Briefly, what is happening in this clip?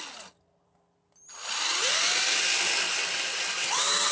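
Handheld electric drill with a twist bit drilling a pilot hole for a screw into a thin pine board.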